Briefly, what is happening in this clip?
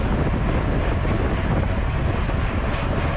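Wind buffeting the microphone over the rumble and rattle of a mountain bike riding a rough downhill trail.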